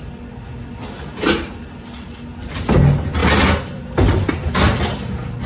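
Lower kitchen cabinet opened and cookware knocking and clattering while a colander is dug out of it. A few separate knocks, the loudest about halfway through, then a busy run of clatter.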